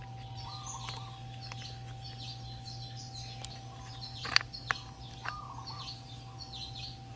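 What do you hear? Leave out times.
Small birds chirping and trilling throughout, over a steady low hum, with a few sharp clicks from the plastic latch parts and a small screwdriver being handled.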